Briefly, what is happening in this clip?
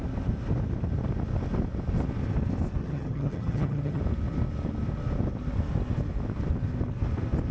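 2023 Honda Transalp's parallel-twin engine running steadily while riding, with heavy wind noise on the microphone.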